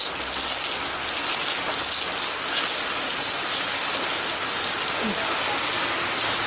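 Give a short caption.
Steady rain falling, with separate drops striking close by now and then.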